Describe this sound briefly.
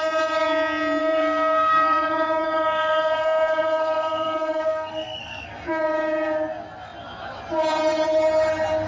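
Train horn blowing in long, steady blasts.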